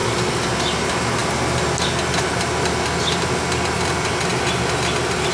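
A steady low mechanical hum and rumble that holds even throughout, with a few faint short high chirps over it.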